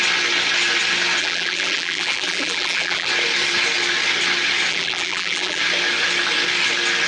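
Chicken pieces frying in a pan on an electric stove, a steady sizzle.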